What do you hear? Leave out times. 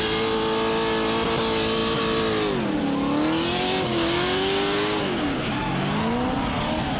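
Drift car's engine revving hard.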